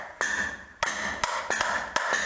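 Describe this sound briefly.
Combination pliers used as a hammer, tapping nails into a small wooden box.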